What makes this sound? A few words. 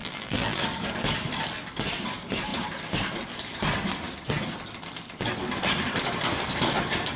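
punching bag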